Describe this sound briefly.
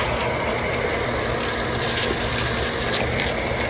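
Steady low background hum, with faint scattered taps and rustles of French bulldog puppies' paws moving over puppy pads.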